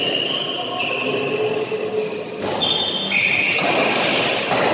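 A badminton rally: rackets strike the shuttlecock several times in the second half, in quick succession, with court shoes squealing on the hall floor as the players move.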